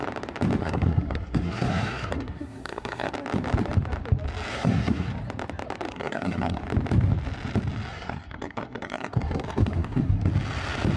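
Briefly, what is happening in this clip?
Fireworks display: a continuous run of booms and dense crackling from bursting shells, the crackle swelling several times.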